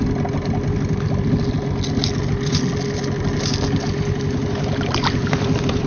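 Boat outboard motor running steadily while trolling, with a few short clicks and knocks around the middle and near the end.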